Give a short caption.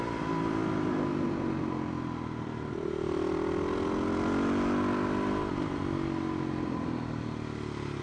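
Husqvarna SMR 510 single-cylinder supermoto engine heard from on the bike, revving hard through the gears on a twisty road. The pitch climbs and falls over and over as the rider accelerates and backs off, over steady wind and road noise.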